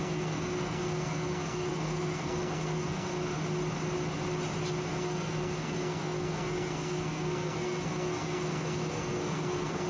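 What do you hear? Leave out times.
Steady cabin drone of an Airbus A319 with its jet engines idling on the ground.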